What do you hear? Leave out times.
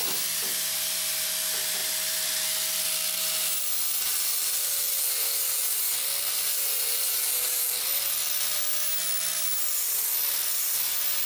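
Angle grinder fitted with a flap-wheel sanding disc grinding leftover burr off a steel exhaust muffler: a steady loud grinding hiss over the motor's whine, which sags and recovers several times as the disc is pressed into the metal.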